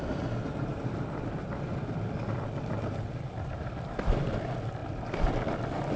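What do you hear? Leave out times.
Longboard wheels rolling over a paved path, a steady rumble with wind on the microphone.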